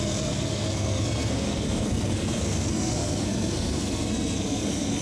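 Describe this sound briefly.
Norfolk Southern diesel locomotives hauling a loaded coal train, approaching and growing steadily louder.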